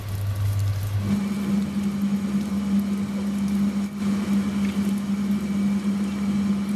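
Wonton wrappers deep-frying in a pan of oil, a soft sizzle under a loud steady electrical hum. The hum jumps to a higher pitch about a second in.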